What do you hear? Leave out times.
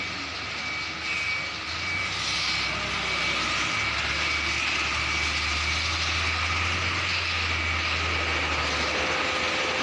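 Diesel engine of a container tractor-trailer truck running as it manoeuvres slowly, with a steady high tone over the engine.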